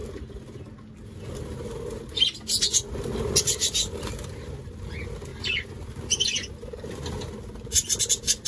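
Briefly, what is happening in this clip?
A flock of budgerigars fluttering their wings as they land on and leave a hand-held bunch of greens.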